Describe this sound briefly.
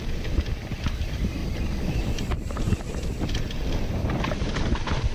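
Wind buffeting the camera microphone as a Jamis Defcon 1 enduro mountain bike is ridden fast downhill, with a continuous rumble of tyres on dirt. Many short clacks and rattles come from the bike as it runs over rough ground.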